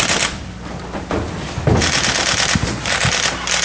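Several short bursts of rapid shutter clicks from a single-lens reflex camera firing in continuous mode, one near the start and a run of them from about halfway on, with a few soft footfalls between.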